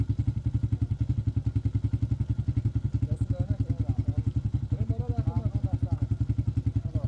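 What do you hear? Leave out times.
Small commuter motorcycle idling with a steady, rapid, even pulse.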